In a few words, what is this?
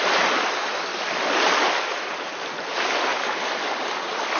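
ocean waves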